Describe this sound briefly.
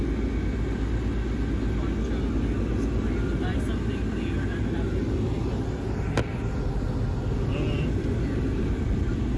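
Car cabin noise while driving: steady low road and engine rumble.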